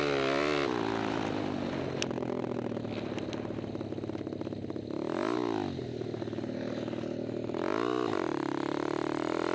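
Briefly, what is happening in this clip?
Kawasaki KLX 177 stroker dirt bike's single-cylinder four-stroke engine being ridden hard, its revs rising and falling again and again as the throttle opens and closes.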